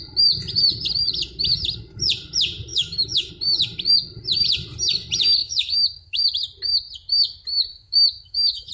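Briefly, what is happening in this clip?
Domestic chicken chick peeping.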